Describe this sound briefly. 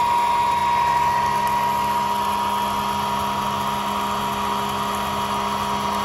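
JICCODA 10-watt diode laser engraver running while it etches layout lines into painted sheet metal.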